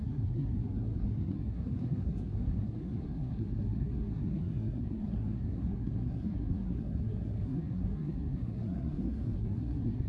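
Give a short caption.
Airliner cabin noise heard from a window seat in flight: the jet engines and rushing air give a steady, unbroken low rumble.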